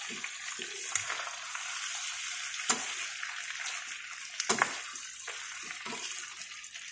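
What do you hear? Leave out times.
Pork adobo frying in a wok.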